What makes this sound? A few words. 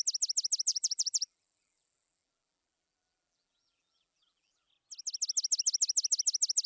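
bird trill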